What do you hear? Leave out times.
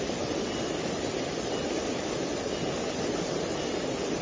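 Shallow mountain stream rushing and splashing over rocks in a steady, even rush.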